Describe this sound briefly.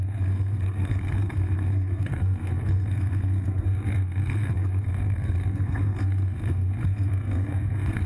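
Loud, steady low rumble of wind and road vibration picked up by a camera mounted on a bicycle seat as it rides through city traffic, with the noise of the surrounding cars mixed in.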